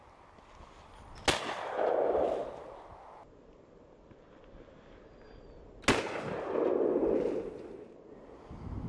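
Shotgun fired twice, about four and a half seconds apart, each loud report followed by a rolling echo that fades over a second or two.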